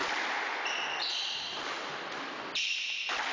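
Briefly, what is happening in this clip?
Squash rally.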